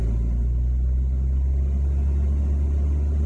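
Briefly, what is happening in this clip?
Steady low engine and road drone heard from inside a moving car's cabin.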